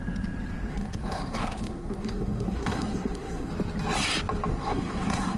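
Perforated metal pizza peel scraping across the stone floor of a Gozney Roccbox gas pizza oven as it slides under the pizza to lift it out. One short, louder scrape comes about four seconds in, with lighter scrapes and taps around it, over the steady low rush of the gas burner.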